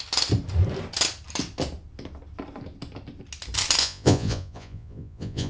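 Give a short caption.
Metal bar clamps being fitted and tightened on a plywood jig: runs of sharp mechanical clicks and clatter with light knocks against the wood.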